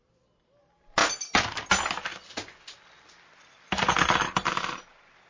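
A run of sharp knocks and clinks with a thin high ringing, starting about half a second in, then a louder crash lasting about a second, three and a half seconds in, like glass breaking.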